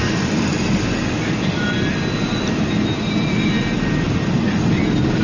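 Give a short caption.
Steady engine and road noise of a truck heard from inside the cab while driving at a constant speed.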